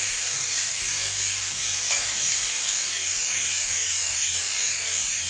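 Stick (MMA) welding arc from a UNIMIG VIPER 180 AC/DC running a flux-coated electrode on DC electrode positive: a steady crackling sizzle over a low hum, fading out near the end.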